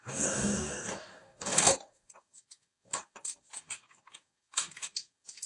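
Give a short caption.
Metal clicking and clinking from tools and parts worked inside a furnace's blower housing.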